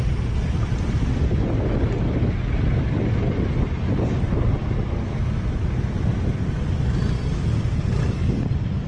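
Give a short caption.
Steady low rumble of wind on the microphone mixed with street traffic, heard while riding a bicycle through city streets.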